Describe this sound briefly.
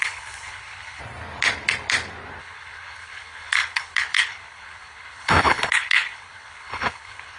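Small hammer tapping on the stone blocks of a mortared wall, each tap a sharp ringing click.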